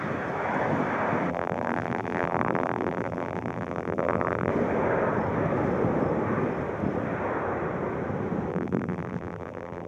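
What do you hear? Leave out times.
Gulfstream business jet's twin turbofan engines.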